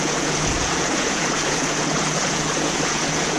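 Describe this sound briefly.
Steady rush of a small mountain stream flowing over rock.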